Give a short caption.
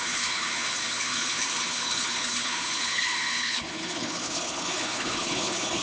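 Benchtop bandsaw running while its blade cuts a curved outline from a cedar board.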